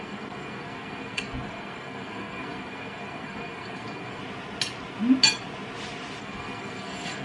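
Metal cutlery clinking against a ceramic plate a few times while eating, over a steady background hum. The loudest clinks come about two-thirds of the way in, just after a brief low rising sound.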